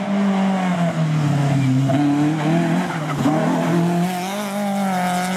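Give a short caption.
Rally car engine running hard through a bend.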